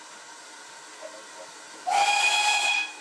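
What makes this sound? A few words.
steam whistle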